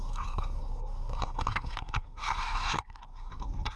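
Handling noise from a hand-held camera carried on the move: irregular knocks, rubs and scrapes, with a short hiss about two and a half seconds in.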